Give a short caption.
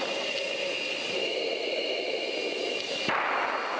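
F-15C Eagle's twin jet engines heard from inside the cockpit: a steady high whine over a rushing noise.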